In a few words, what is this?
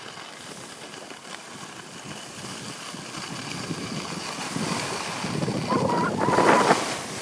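wind and skis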